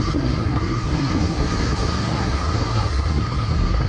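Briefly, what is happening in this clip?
MV Agusta F3 675's 675 cc inline three-cylinder engine under way, heard from the rider's position.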